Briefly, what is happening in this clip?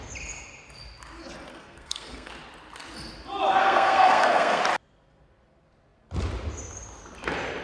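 Table tennis rallies: the ball ticking back and forth off bats and table, each point ending in a loud burst of shouting and cheering. The points are separated by sudden silent gaps.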